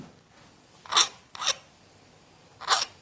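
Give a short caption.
A small hand file scraping in short strokes along the metal edges and mouth of a Stanley 60 1/2 block plane, easing off hard corners. The strokes come in quick runs broken by short pauses.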